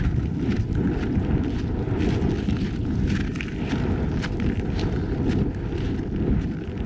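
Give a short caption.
Wind rumbling on the microphone, with irregular crunching footsteps in snow.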